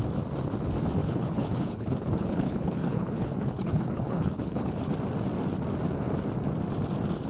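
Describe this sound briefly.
Wind buffeting the microphone: a steady, fluttering low rumble with no distinct events.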